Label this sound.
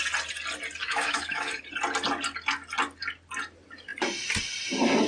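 pouring water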